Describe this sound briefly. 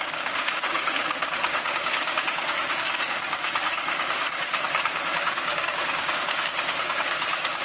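Two-wheel walking tractor's engine running steadily with a fast, even beat, under load while pulling a single-row potato digger through the soil.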